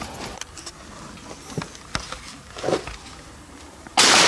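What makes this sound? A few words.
shotgun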